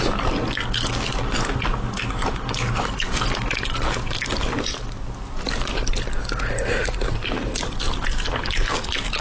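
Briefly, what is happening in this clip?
Close-miked eating of crayfish: steady biting and chewing, with many sharp crunches and cracks of shell all the way through.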